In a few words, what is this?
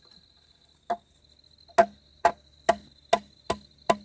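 chopping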